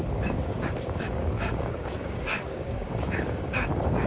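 Electric skateboard rolling over asphalt with a steady low rumble of wheels and wind on the microphone, broken by a run of short, sharp puffs at irregular intervals: the rider's breath as he throws punches while riding.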